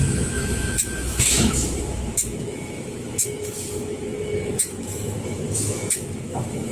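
Toilet-roll production line (rewinding and embossing machine) running with a steady mechanical hum and a faint high whine. A sharp click comes roughly every second and a quarter, about six in all, with a short hiss about one and a half seconds in.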